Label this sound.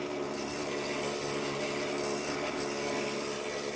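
needle scaler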